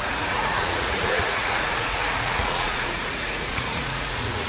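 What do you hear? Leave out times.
Model trains running on the track.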